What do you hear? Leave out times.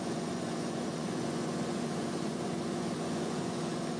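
Single-engine propeller aircraft's engine and propeller droning steadily in level flight, an unbroken hum with several steady tones over a rushing noise.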